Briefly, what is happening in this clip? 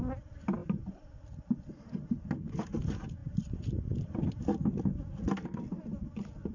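Honeybees buzzing around an opened hive in a steady hum. Wooden hive frames and boxes click and knock as they are handled.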